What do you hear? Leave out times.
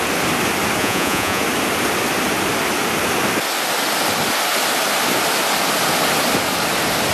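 A fast mountain creek rushing over rocks in whitewater rapids, a steady, even rush of water.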